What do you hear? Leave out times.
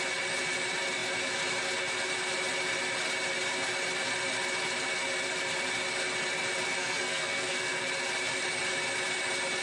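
Table saw running with a steady whine as its blade rips a long oak board lengthwise.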